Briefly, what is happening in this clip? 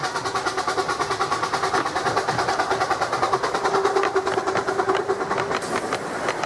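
Miniature coal-fired steam locomotive and its passenger coaches approaching and passing, with rapid, even exhaust beats and the clatter of the wheels on the track growing steadily louder as the train nears.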